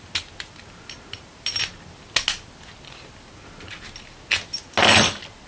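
Small metal clicks and scrapes of a key and a pin-tumbler lock cylinder being handled, the key pushed into the keyway to reset the pins. A louder, longer scrape comes near the end.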